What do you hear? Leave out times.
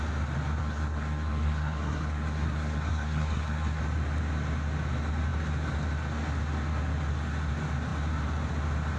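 Steady engine drone and road noise of a vehicle cruising at a constant speed, heard from on board, with a strong low hum that holds level throughout.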